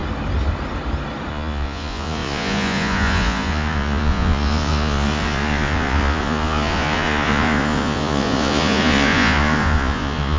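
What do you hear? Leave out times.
V/Line VLocity diesel multiple unit approaching on the rails.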